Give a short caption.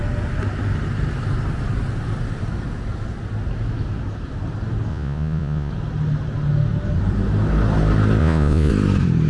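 City street traffic: a steady low rumble of road traffic.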